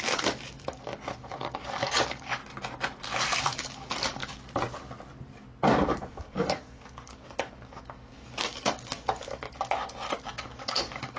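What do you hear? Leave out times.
Trading-card boxes and foil-wrapped packs being handled and unpacked: irregular crinkling and tearing of foil wrap, with taps and knocks of cardboard boxes on the table.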